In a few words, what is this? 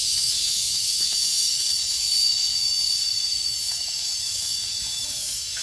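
insects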